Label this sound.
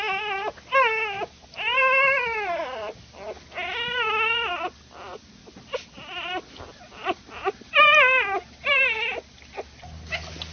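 dog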